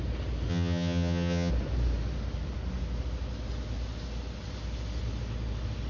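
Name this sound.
traffic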